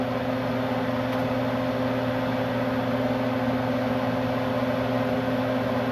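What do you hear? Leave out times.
Steady electric-motor hum over a faint hiss, such as a kitchen appliance or fan gives, broken by three light clicks.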